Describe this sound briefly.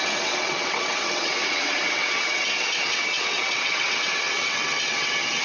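Steady crackling hiss of a stick-welding arc on steel, with a few sharp crackles and a faint steady high-pitched machinery tone underneath.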